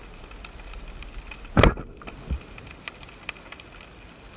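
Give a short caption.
A speargun fired underwater.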